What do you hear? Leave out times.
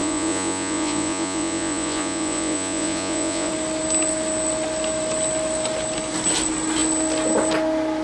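Electric motors and gearing of two Aristo-Craft E8/E9 G-scale model diesel locomotives humming steadily with a held tone as they run along the track, with a few light clicks from the wheels and couplers.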